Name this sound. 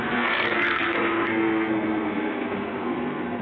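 bus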